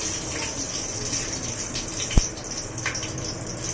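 Ghee sizzling as it melts in a hot aluminium cooking pot: a steady hiss, with one sharp click about two and a half seconds in.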